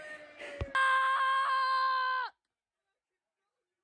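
A boy's long drawn-out wail of dismay, then a louder, steady held scream that cuts off suddenly about two and a half seconds in, at a goal conceded by his team.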